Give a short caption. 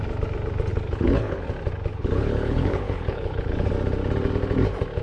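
Enduro dirt bike engine under hard riding, revving up and down repeatedly with brief throttle-offs. Scattered knocks and clatter come from the bike working over rough, rocky ground.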